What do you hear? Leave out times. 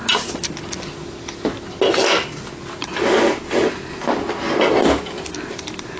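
Handling noise of a DJI Phantom 3 Advanced quadcopter's plastic body and its cardboard packaging as it is lifted out of the box and set on a wooden floor: a string of short knocks, rustles and scrapes at uneven intervals.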